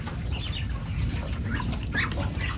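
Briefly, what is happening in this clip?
Flock of chickens and Muscovy ducks clucking and calling, short scattered calls throughout over a steady low background noise.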